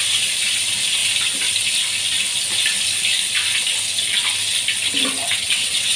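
Hot oil in a wok sizzling steadily as deep-fried chicken pieces are lifted out with tongs, with a few light clicks. The chicken is fried crisp and the heat is turned down.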